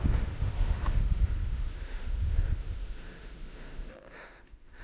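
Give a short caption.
Wind buffeting the camera microphone during a ski descent in powder snow, a dense, gusting low rumble over the hiss of skis running through snow.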